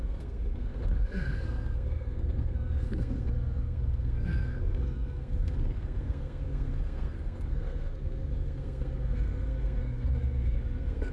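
Four-wheel-drive vehicle's engine running at low speed as it crawls over slickrock, heard from inside the cab as a steady low rumble. Its note settles into a steady drone about one and a half seconds in.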